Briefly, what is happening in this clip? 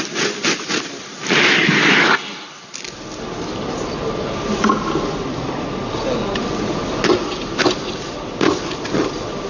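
Large-hall ambience picked up through table microphones: a steady hum with a faint steady tone and indistinct murmur.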